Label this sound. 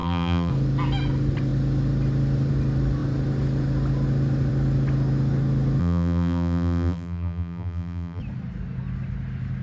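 turkey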